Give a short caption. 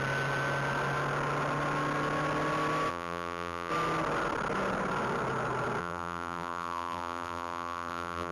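Car engine heard loud from inside the cabin as the car is driven hard on a track, its pitch climbing under throttle and dropping at each gear change.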